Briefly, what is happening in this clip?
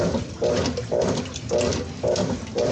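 Top-loading washing machine agitating a wet load.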